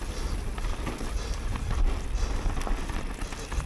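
Downhill mountain bike riding over a dirt trail: wind rumbling on the camera's microphone, tyres crackling over dirt and dry leaves, and rattling knocks from the bike over bumps, the sharpest about two seconds in.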